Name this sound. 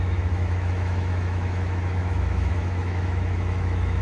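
train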